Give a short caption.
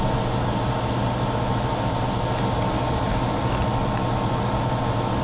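Steady electrical hum and fan-like background noise.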